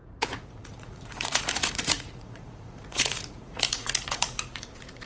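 Paper rustling and crinkling in irregular bursts, starting about half a second in, as a paper bakery bag is handled and paper-wrapped pastries are taken out of it.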